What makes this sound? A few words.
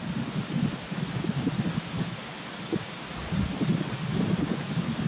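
squirrel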